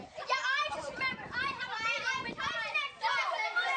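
Several children's voices talking and calling out over one another, high-pitched and excited, with no clear words.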